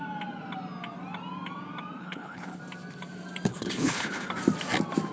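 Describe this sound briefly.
Several police car sirens wailing at once, their pitches slowly rising and falling and overlapping, while the car's hazard-light flasher ticks steadily.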